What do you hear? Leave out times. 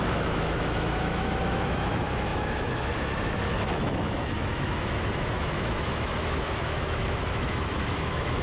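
Go-kart engine running at racing speed, its note gliding up and down as the kart accelerates out of corners and slows into them, over a heavy rush of wind on the onboard microphone.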